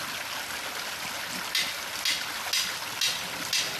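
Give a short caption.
Sledgehammer driving a metal post.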